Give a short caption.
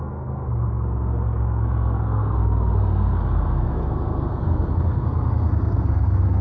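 A Cadillac 4.9 V8 in a 1985 Pontiac Fiero GT accelerating at full throttle from a standing start.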